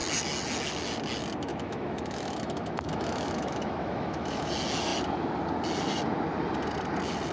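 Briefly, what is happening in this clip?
Spinning fishing reel being cranked in spurts while a fish is played on the line, its mechanism rubbing and ratcheting under a steady background hiss.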